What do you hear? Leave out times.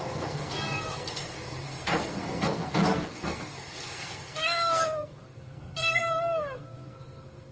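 Black-and-white kitten meowing over and over.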